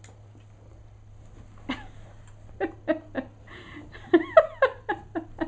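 Small dog grunting in a quick run of short sounds, about three a second, while burrowing and wriggling in a fleece-lined cave dog bed. The grunts start about one and a half seconds in and are loudest near the end.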